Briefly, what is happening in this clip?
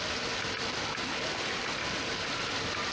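Potato pakoras deep-frying in a small steel pot of oil: a steady sizzle with scattered small pops and crackles.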